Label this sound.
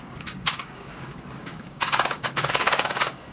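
rattle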